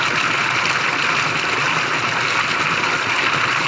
Fontaine Place Dugas à Thurins